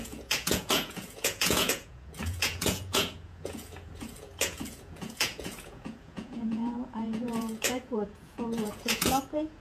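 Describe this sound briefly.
Straight-stitch sewing machine sewing short, closely spaced stitches for a buttonhole in stop-start spurts.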